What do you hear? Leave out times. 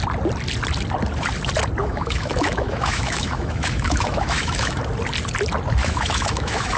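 Footsteps splashing through shallow river water.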